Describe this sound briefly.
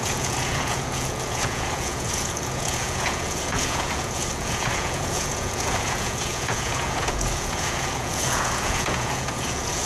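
Hands squishing and kneading a raw ground-meat and breadcrumb mixture in a stainless steel bowl, with a few sharp clicks scattered irregularly through it over a steady background hiss.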